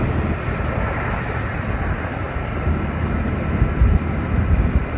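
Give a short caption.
Motor scooter riding noise in traffic.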